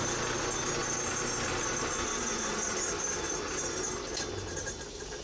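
Belt-driven Atlas metal lathe running with a cast-iron hand wheel spinning in it. There is a sharp click about two-thirds of the way in, and after it the running sound fades as the lathe is switched off and coasts down.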